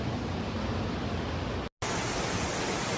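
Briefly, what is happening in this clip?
Heavy downpour and floodwater rushing along a street: a loud, dense, steady hiss.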